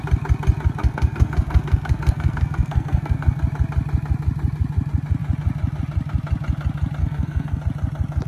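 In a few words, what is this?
tractor engine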